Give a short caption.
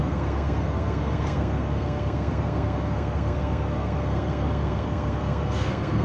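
Cummins diesel engine of a Nova Bus LFS city bus heard from inside the cabin.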